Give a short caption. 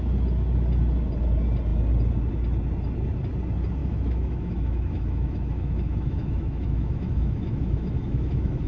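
Semi-truck engine running at low speed as the rig slowly manoeuvres, heard from inside the cab as a steady, loud low drone.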